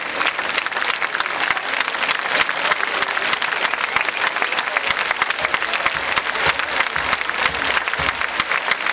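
Large crowd applauding steadily: dense, even clapping.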